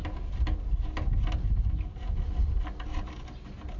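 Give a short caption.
Hand-work on a stainless steel portable charcoal grill: scattered clinks, taps and scrapes of metal parts, bolts and a screwdriver against the thin stainless sheet metal, over a steady low rumble.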